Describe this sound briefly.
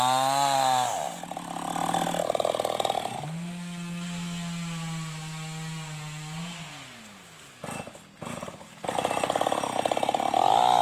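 New West 588 two-stroke chainsaw cutting through a teak log, its engine revving up and down over and over.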